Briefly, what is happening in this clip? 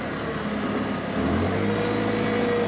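Motor vehicle engine running and revving.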